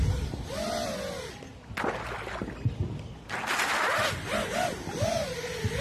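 FPV quadcopter's brushless motors and propellers whining, the pitch swinging up and down as the throttle changes. A loud splash and churning water about three and a half seconds in as the drone plunges into the stream.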